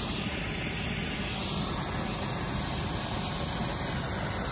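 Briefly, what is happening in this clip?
Pressure-washer wand blasting a high-pressure water jet into a tennis court's plastic grid surface: a loud, steady spray hiss whose tone sweeps up and down as the jet moves across the court.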